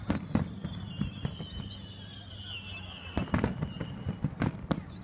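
Aerial fireworks shells bursting in quick succession: a rapid, irregular series of sharp bangs, bunched most thickly about three and a half seconds in and again near the end.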